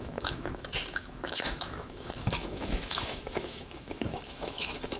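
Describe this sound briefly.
Close-miked chewing of a sauce-covered chicken tender, with wet mouth clicks and lip smacks, a few of them sharp and loud.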